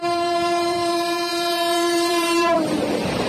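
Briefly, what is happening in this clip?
Loud rushing noise of trains running past each other on parallel tracks, heard from an open coach doorway.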